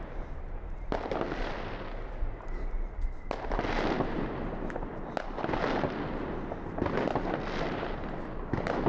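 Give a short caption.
Firecrackers going off again and again.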